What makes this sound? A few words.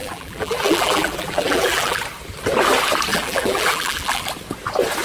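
wading water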